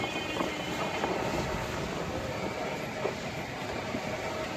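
Steady street din of engines and traffic, with a few short clicks and knocks.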